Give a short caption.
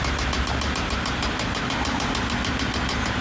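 Power hammer striking a red-hot bar of high-carbon steel, drawing out a knife point.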